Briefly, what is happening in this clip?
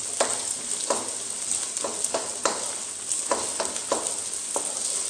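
Diced carrots, green peas and red onions sizzling in hot oil in a wok.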